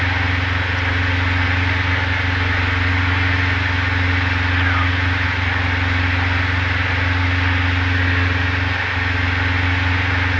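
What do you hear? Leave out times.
Diamond DA20's four-cylinder piston engine and propeller droning steadily in flight, heard from inside the small cockpit with a constant rush of airflow noise.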